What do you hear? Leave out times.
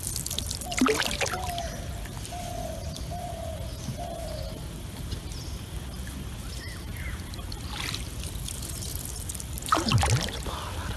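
Water splashing and trickling beside a dugout canoe as it is propelled along the river.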